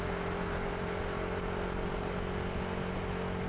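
A vehicle's engine running at a steady, even speed while riding along, with a constant hum and road and wind noise.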